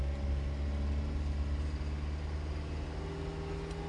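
Isuzu Panther engine running steadily as the car climbs a hill, a low drone whose tone shifts a little about three seconds in.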